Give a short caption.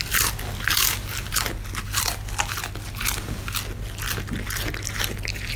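A dog crunching and chewing strawberry-flavoured puffed rice sticks close to the microphone: irregular crisp crunches coming in runs, with quieter gaps between.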